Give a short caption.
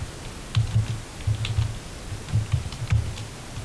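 Typing on a computer keyboard.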